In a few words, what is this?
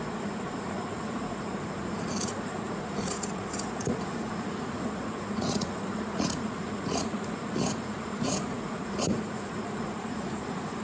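scissors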